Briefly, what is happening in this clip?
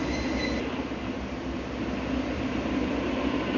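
Overhead crane hoist running as it lowers a heavy steel ring on a sling: a steady low mechanical rumble and hum.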